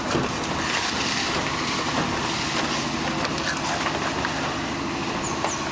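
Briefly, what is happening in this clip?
An engine running steadily, with voices mixed in.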